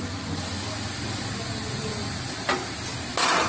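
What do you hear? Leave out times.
Metal cooking-pot lids being handled.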